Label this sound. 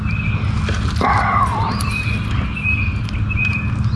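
fish splash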